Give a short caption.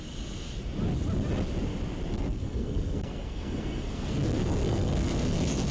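Heavy wind buffeting the microphone of a camera held out from a tandem paraglider in flight, a loud, rough rush that surges and eases.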